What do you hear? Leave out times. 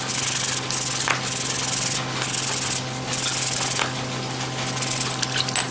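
Stiff plastic-bristled scrub brush scrubbing an antique breast drill's small metal gears in soapy water in a plastic basin, in repeated bursts of quick strokes with short pauses between.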